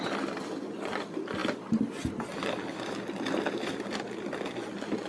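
Rustling and crinkling of packing material in a fish shipping box as the next bag of fish is pulled out, with many small crackles and a couple of low knocks about two seconds in.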